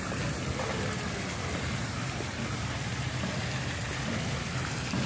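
Ornamental garden fountain's jets splashing into its pool: a steady, rain-like patter of falling water.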